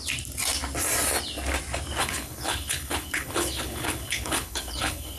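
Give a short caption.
Close-miked chewing and wet mouth sounds of a person eating rice and egg curry by hand, an irregular run of small smacks and clicks, with fingers squishing rice on the plate.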